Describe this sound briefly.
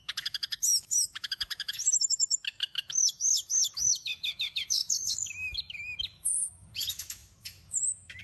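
Caged sikatan rimba dada coklat (jungle flycatcher) singing continuously in full voice: a rapid, varied run of high warbling phrases, trills and sharp chips with only brief pauses.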